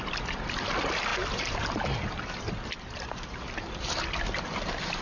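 Water trickling and dripping from a freshly hauled, wet cast net as it is dragged and handled on the bank, with scattered light rustles and taps from the mesh and its weights.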